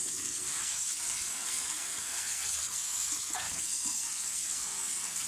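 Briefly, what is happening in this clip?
High-pressure water jet from a hose hissing steadily as it sprays and splashes against the steel side of a railway passenger coach.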